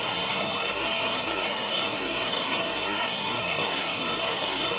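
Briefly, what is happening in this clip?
Frozen Armor SS single-stage phase-change cooler running steadily: a continuous mechanical hum and whir of its compressor and fan, with several steady tones over a hiss.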